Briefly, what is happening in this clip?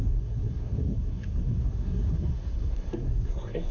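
Wind buffeting the microphone: a steady low rumble, with a few scattered light clicks.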